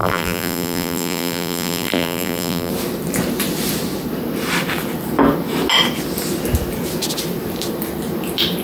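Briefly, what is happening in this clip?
A few sharp clinks of ceramic plates knocked and set down on a wooden countertop.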